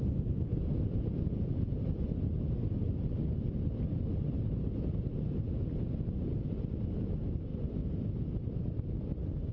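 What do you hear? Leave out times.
Airflow buffeting a camera microphone mounted on a hang glider in flight: a steady low rumble of wind noise.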